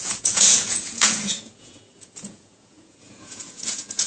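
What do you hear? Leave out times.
Kitchen knife cutting through a gourd and scraping out its soft, seedy pulp.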